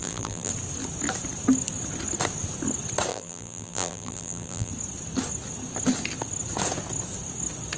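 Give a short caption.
Crickets chirring in a steady high-pitched trill, with scattered sharp clicks and knocks from a plastic water bottle being handled.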